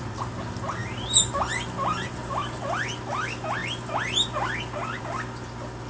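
Guinea pig wheeking: a run of about a dozen squeaks, each rising steeply in pitch, roughly three a second, calling out to other guinea pigs. A single sharp click comes about one and a half seconds in.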